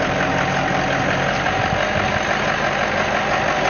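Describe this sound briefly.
Truck-mounted mobile crane's engine running steadily, a constant low hum.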